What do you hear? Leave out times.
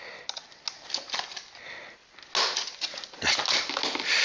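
Scissors clicking and snipping at the ties that hold a toy robot in its cardboard box, with rustling of the packaging.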